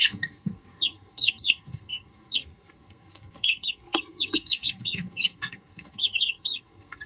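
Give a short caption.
Month-old Easter Egger chicks peeping.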